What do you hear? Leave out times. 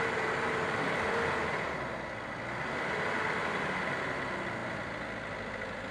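Mahindra Bolero SUV engine revving in repeated surges.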